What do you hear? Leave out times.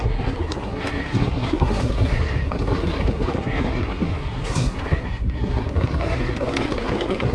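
Wind buffeting the microphone over the tyre rumble of a Decathlon Stilus electric mountain bike descending a dirt forest trail, with frequent short knocks and rattles from the bike over bumps.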